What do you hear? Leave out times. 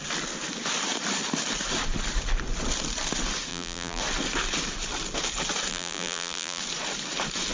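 Black plastic bin-bag and stretch-film wrapping being cut and torn off a pallet load, crinkling and rustling continuously with many short crackles.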